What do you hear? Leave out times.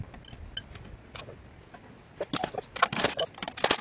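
Steel parts of a cylinder wood stove clinking and clattering as they are taken apart and packed into the stove body: scattered light clicks.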